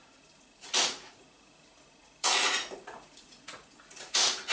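Kitchen knife chopping sliced carrots on a chopping board: a few sharp strikes of the blade on the board at uneven intervals, one drawn out a little longer, and two in quick succession near the end.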